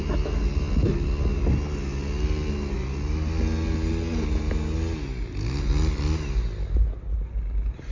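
An engine idling steadily, its pitch wavering a little about five seconds in before it fades near the end.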